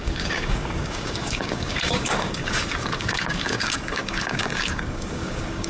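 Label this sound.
rooster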